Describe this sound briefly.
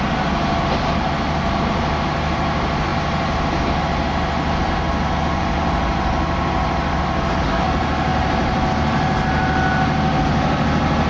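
Diesel railcar running steadily along the line, its engine and running noise heard from inside the cabin as a loud, even drone.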